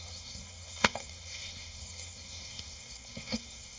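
Insects trilling on one steady high note, with a single sharp knock about a second in and two short low blips near the end.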